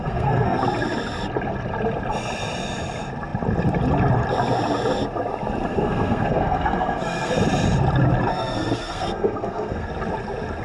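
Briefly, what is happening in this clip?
Scuba diver breathing through a regulator underwater.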